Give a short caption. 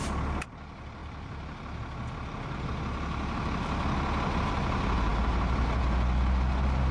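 City transit bus diesel engines running as buses pull in and out of stops.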